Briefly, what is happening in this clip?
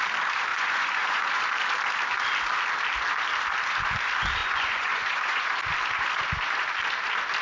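A roomful of people applauding: a long, steady ovation of many hands clapping.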